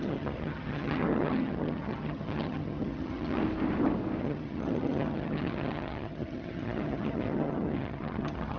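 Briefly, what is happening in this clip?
Lime rental electric kick scooter being ridden.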